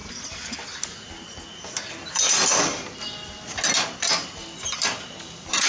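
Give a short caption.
Wooden gate on a metal frame being handled and pushed open: a series of about six short scraping, rattling bursts.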